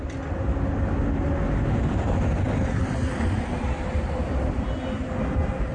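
Street traffic noise with wind buffeting the microphone, steady throughout, with a slight swell in the middle.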